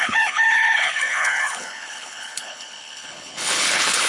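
A rooster crowing once, a call of about a second and a half. Near the end comes a rustling noise close by.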